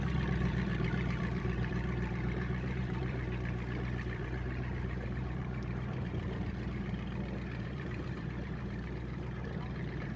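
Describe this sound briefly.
A sailing yacht's inboard engine running steadily as the boat motors along, a low even hum.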